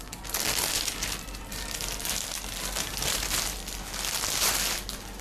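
Clear plastic clothing packaging crinkling in irregular bursts as it is handled and opened.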